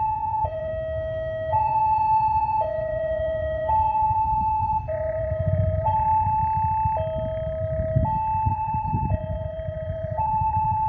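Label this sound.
level crossing alarm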